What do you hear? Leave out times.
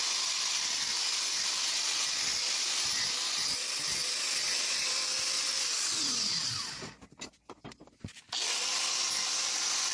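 Electric angle grinder grinding into the metal of a seized starter motor, throwing sparks.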